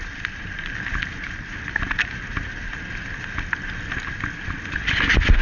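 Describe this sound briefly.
Wheels rolling and rattling over a gravel forest track at speed, with a steady high whine throughout.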